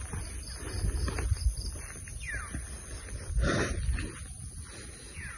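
Rural outdoor ambience: birds calling, including two falling whistled notes, over a steady high hiss and a low rumble of wind on the microphone. A brief louder rustle comes about three and a half seconds in.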